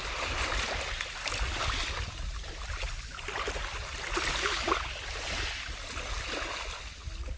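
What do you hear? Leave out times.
Small sea waves washing and splashing.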